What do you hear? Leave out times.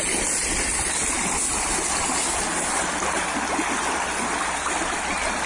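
Shallow, rocky river riffle rushing steadily.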